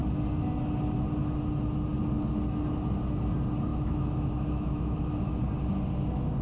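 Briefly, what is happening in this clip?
Diesel railcar running steadily: a low rumble with a constant hum, and a few faint clicks.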